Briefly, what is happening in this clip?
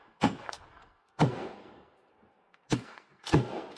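Gunfire from firearms on a shooting range: about a dozen sharp single shots at irregular intervals, some in quick runs of two or three, each with a long echoing tail under the covered firing line.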